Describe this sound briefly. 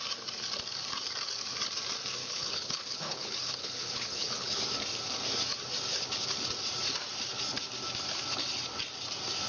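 Electric paddle mixer running steadily, its paddle churning a thick grey cement mix in a bucket, with a continuous rough churning noise and faint scattered clicks of the mix against the bucket.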